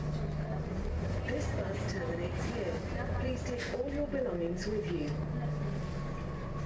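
Scania OmniCity bus's diesel engine heard from inside the saloon, running with a steady hum. About a second in the note turns lower and rougher for some four seconds before the steady hum returns.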